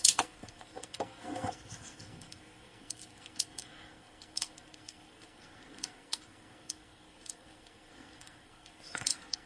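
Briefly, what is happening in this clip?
Tiny screws, nuts and a small metal robot chassis being handled on a cutting mat: irregular light clicks and taps of small metal parts, coming in scattered clusters.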